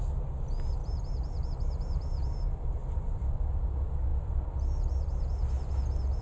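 Wind noise buffeting the microphone, with two runs of rapid, identical high chirps, each about two seconds long at roughly five chirps a second.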